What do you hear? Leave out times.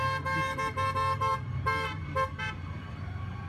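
Car horns honking in many short, overlapping toots from a line of slowly passing cars, over a low steady engine hum.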